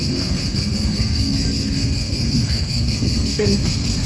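Steady insect chorus, a high, evenly pulsing trill, over a low rumble.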